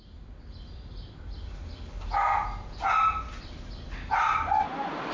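A dog barks three times, the second quickly after the first and the third a little over a second later, over faint bird chirps and a low background rumble.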